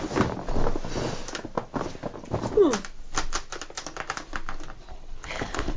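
Intex Classic Downy flocked vinyl air bed crackling and creaking under a person's weight as she shifts and rolls onto her back, a rapid run of small clicks.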